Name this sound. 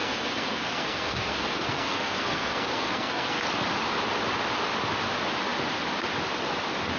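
ambience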